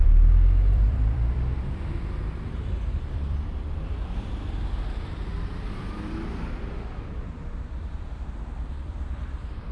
cologne, deutz, messekreisel an tankstelle
messekreisel morgens, diverse pkws, türen schlagen an tankstelle, ein fussgängerüberweg
soundmap nrw: social ambiences/ listen to the people - in & outdoor nearfield recordings